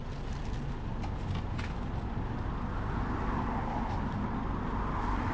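Road traffic noise: a steady low rumble, with a passing vehicle building up louder from about halfway through and peaking near the end.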